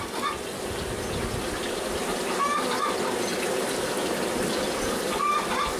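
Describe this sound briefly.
Honey bee colony buzzing steadily around its opened comb.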